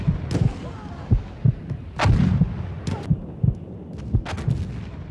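Airsoft gunfire: scattered sharp cracks of shots at uneven intervals, over dull low thuds.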